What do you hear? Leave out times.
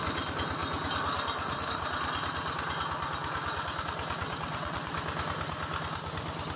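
Small diesel engine running a tubewell pump, a loud steady sound with a fast, even beat.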